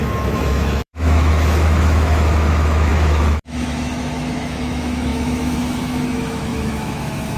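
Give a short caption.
JCB JS205 crawler excavator's diesel engine running under hydraulic load while its bucket digs and lifts wet sand, the engine's pitch rising and falling with the work. The sound drops out briefly a few times.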